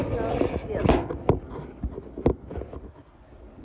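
Flat cardboard pizza boxes and sheets being handled on a stainless steel counter. A rubbing, scraping rush comes about the first second, then several sharp knocks are spread through the rest.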